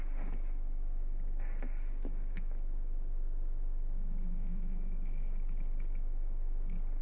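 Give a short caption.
Steady low hum inside a parked car's cabin.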